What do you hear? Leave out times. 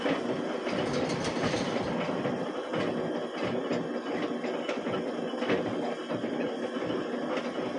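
Metal-cutting machine tool slotting internal gear teeth with a reciprocating cutter bar, running with a steady, repetitive mechanical clatter.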